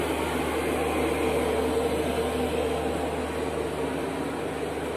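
Steady low drone of a car ferry's engines and machinery, heard from the open deck, an even hum and rumble that does not change.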